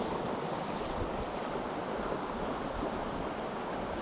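Steady rush of a small rocky mountain creek running over riffles and into a plunge pool.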